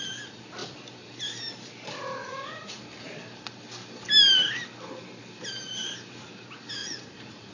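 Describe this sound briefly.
Ragdoll kittens meowing over and over.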